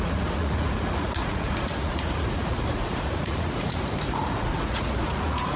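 Sharp, small clicks or snips from hand work, about one a second and irregular, over a faint low hum.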